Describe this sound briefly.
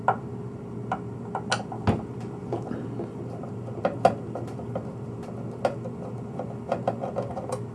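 Phillips screwdriver backing screws out of a sheet-metal equipment case: irregular small metallic clicks and ticks as the tip seats and the screws turn.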